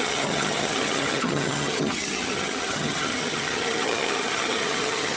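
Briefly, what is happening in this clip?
Stamping press running a progressive deep-drawing die.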